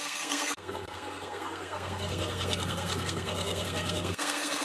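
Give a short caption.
Milling machine cutting a solid steel block with an indexed insert cutter: a steady motor and spindle whine under the rattling hash of the cut. The sound changes abruptly several times as separate cuts follow one another.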